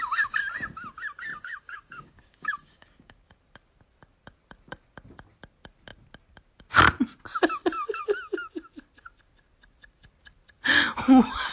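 High-pitched laughing and giggling in three bouts: at the start, again about six and a half seconds in after a sudden loud burst, and near the end. Between the bouts there is a run of faint, quick, regular clicks.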